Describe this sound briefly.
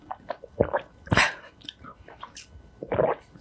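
A person drinking from a can close to the microphone: a run of gulps and swallows, irregularly spaced, some louder than others.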